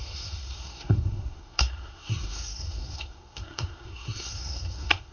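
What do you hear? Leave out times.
Knife blade drawn across the coarse side of a white corundum whetstone in about four long grinding strokes, with a few small clicks of steel on stone between them.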